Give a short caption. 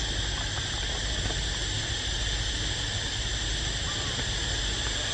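Steady high-pitched drone of an insect chorus, over a low rumble, with a few faint light clicks.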